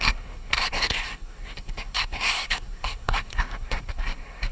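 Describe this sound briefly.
Wooden stirring stick scraping and stirring thickened resin in a plastic tub, in short irregular strokes, with heavy breathing close to the microphone.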